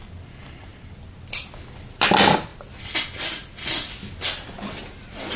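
Small metal scissors snip the end of the cord once, trimming it after the finishing knot. About a second later comes the loudest sound, a short knock as the scissors are set down on the wooden table. Several soft rustles of the pouch and cord being handled follow.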